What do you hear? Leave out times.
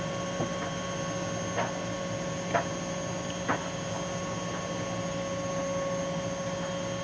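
A small washing machine running with a steady, even hum, with a few faint clicks scattered through it.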